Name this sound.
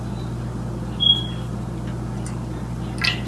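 hum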